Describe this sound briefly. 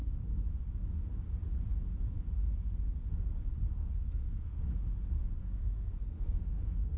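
Steady low road rumble inside a vehicle driving along a slushy ice road, with tyre and engine noise.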